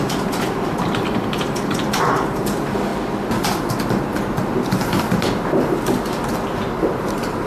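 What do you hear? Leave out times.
Typing on a computer keyboard.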